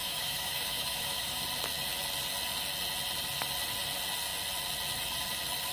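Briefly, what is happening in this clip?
Anniversary clock's gear train running free with its escapement removed, the hands spinning fast: a steady whir and hiss with a few faint clicks.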